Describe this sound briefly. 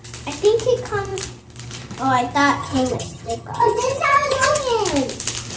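A young child talking in short stretches, with crinkling from a clear plastic wrapper being handled in between.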